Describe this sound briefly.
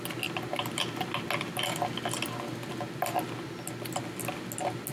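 Ice chunks clicking and knocking against a temperature probe and the foam cup as the ice water is stirred.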